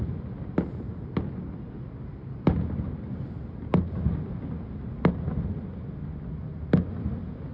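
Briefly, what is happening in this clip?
Aerial firework shells bursting overhead.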